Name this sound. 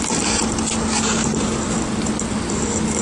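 wild boar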